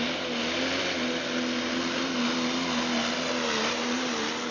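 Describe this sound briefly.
4x4 modified pulling truck's engine running flat out under load as it drags the pulling sled.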